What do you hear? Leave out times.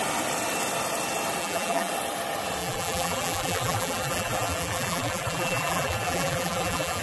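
John Deere CS690 cotton picker running in the field.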